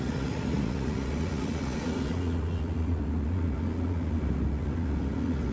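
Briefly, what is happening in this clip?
Road noise of a vehicle cruising on a highway, heard from inside: a steady low rumble of engine and tyres.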